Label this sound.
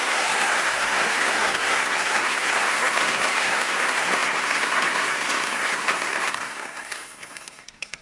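applause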